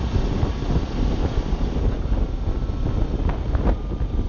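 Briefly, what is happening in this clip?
Kawasaki ZZR250 with a swapped-in Ninja 250R 249 cc parallel-twin engine running at low road speed, its pitch rising and falling as the rider works the throttle.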